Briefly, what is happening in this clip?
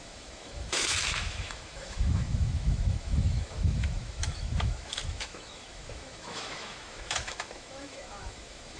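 Rifle shots on a covered range.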